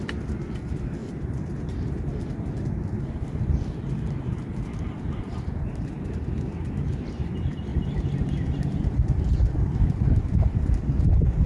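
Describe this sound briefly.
Footsteps on a concrete footpath while two huskies are walked on leads.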